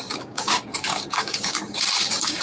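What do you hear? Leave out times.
Crinkly wrapper and cards of a baseball card pack being handled.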